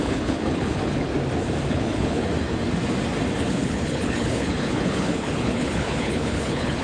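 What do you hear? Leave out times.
Freight train passing.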